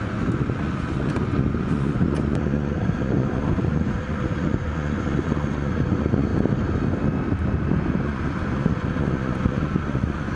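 Cat hydraulic excavator's diesel engine running steadily as it digs silt from a harbour bed, with a faint steady whine, mixed with wind on the microphone.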